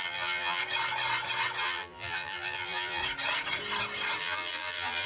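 Wire whisk beating barbecue sauce in a nonstick pan: quick scraping strokes of the wires against the pan bottom, several a second, with a brief pause about two seconds in.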